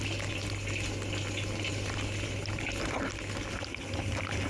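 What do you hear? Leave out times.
Water jets spraying and splashing inside a running dishwasher, heard from within the wash tub, over a steady low hum.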